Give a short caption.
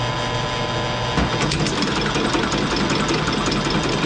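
Bilt Hard 10-inch benchtop drill press, 3/4 hp motor turning slowly at 350 RPM, running while its bit cuts through a stainless steel exhaust bung.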